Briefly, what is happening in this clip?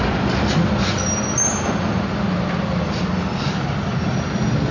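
Steady city street traffic, a continuous rumble of vehicle engines with a low hum underneath.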